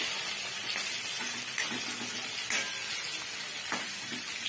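Masala-stuffed small brinjals frying in hot oil in a metal kadhai with a steady sizzle, while a metal spatula stirs them and taps sharply against the pan a few times.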